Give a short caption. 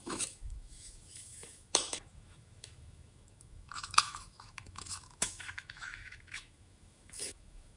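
Small hard-plastic topping containers being handled and their lids pried and snapped open, with scattered sharp clicks and brief scraping and crackling of plastic.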